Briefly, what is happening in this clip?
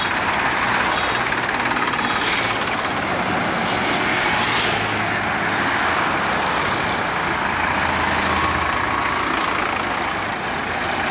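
Several diesel farm tractor engines running steadily as a slow convoy of tractors drives along a highway, with road noise from tyres and passing traffic.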